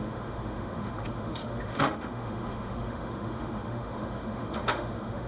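Steady low mechanical hum of running air-conditioning equipment, with two sharp clicks about three seconds apart.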